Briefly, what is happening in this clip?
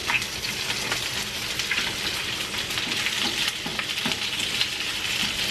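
Frozen dumplings sizzling as they pan-fry in oil. Wooden chopsticks click against the pan as they are turned.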